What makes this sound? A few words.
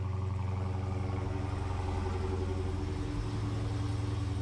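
car engine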